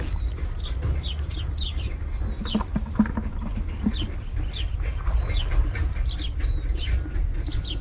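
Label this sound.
birds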